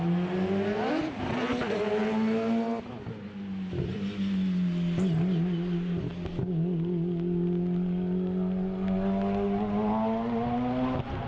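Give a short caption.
Open-cockpit sports prototype race car's engine under hard driving, its pitch climbing and dropping again and again as it accelerates, shifts and slows between cones.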